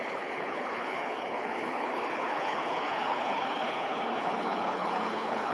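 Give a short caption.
Jet engine noise of a Boeing KC-767 twin-engine tanker climbing away after a low pass, a steady rushing sound that grows gradually louder.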